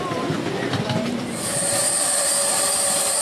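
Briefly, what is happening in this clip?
Miniature steam locomotive blowing off steam.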